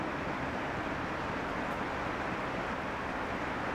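A KiwiRail DC-class diesel-electric locomotive ploughing through deep snow. It makes a steady rushing noise that does not change, the engine running under the spray of snow thrown off the track.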